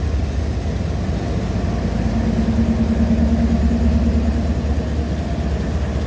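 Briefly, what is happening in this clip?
A consist of GE Evolution-series diesel-electric locomotives (ES44AH, ES40DC, ET44AH) passes close by with a loud, steady engine rumble.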